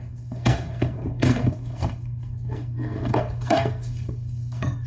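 Hand-cranked die-cutting machine rolling a sandwich of plastic cutting plates through its rollers, with a few sharp clicks and knocks from the plates and crank.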